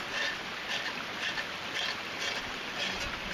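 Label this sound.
knife scraping bark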